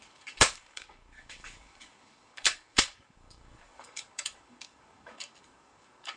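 A Savage Mark II .22 LR bolt-action rifle fires one sharp shot about half a second in. Over the next few seconds come sharp metallic clacks and smaller clicks as its bolt is worked, the loudest a pair about two seconds after the shot.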